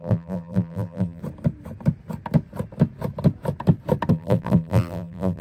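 Potato slices being cut on a handheld plastic mandoline slicer, the potato pushed rapidly back and forth over the blade in a steady run of sharp strokes, about four or five a second.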